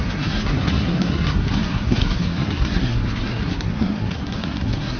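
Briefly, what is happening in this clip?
Wind buffeting the microphone in a steady low rumble, with crackly rustling from the paraglider and its packing being handled.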